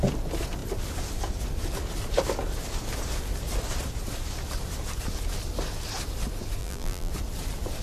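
Soft footsteps and rustling of several people walking off through grass, over a low steady rumble of outdoor ambience.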